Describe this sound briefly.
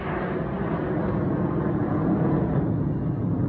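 Jet engine noise from a formation of F-16 Fighting Falcon fighters climbing overhead.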